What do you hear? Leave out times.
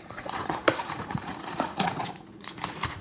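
Plastic wrap crinkling and a cardboard Prizm football blaster box being opened by hand, with rustling and sharp clicks as the card packs are handled and pulled out.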